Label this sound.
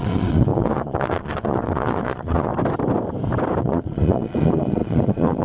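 tractor engine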